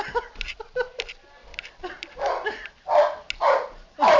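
A dog barking several times in quick succession, starting about halfway through, after a stretch of knocks and clatter.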